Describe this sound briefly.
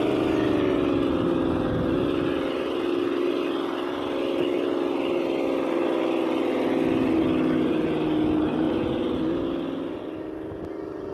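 Drivetrain of an Axial SCX10 radio-controlled scale crawler truck running, a steady pitched whine that rises and falls with the throttle as it climbs through dirt ruts.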